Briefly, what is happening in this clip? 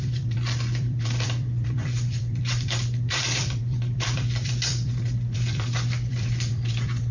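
A dull knife blade pushed through phone book paper, snagging and tearing it in short, irregular rips and crinkles rather than slicing cleanly. The edge is too dull to cut the paper easily and needs sharpening. A steady low hum runs underneath.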